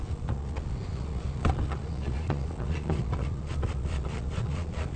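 Microfiber towel rubbing the plastic reflector recess of a car's front bumper, wiping it down with alcohol: a scratchy rubbing with many small clicks, more frequent in the second half, over a low steady hum.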